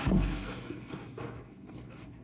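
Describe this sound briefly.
Cardboard shipping box being handled and its flaps folded open: scattered rustles and scrapes of cardboard.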